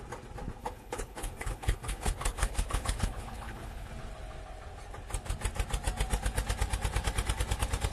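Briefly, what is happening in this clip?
A tractor engine chugging at idle with a fast, even beat.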